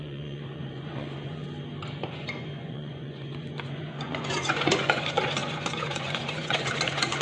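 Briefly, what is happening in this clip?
Wire whisk beating egg and sugar in a stainless steel bowl.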